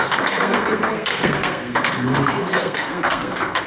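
Table tennis ball being hit back and forth in a warm-up rally: a quick run of sharp clicks as the ball strikes the rackets and the table.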